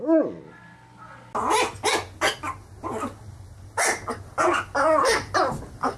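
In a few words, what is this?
dog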